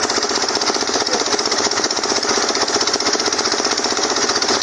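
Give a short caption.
Heavy water gushing from a tube-well outlet pipe and splashing into a concrete tank, with a fast, steady mechanical knocking underneath.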